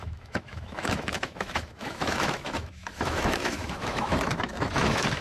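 Cardboard toy box being opened by hand and its clear plastic blister tray pulled out, with continuous crackling and crinkling of card and thin plastic.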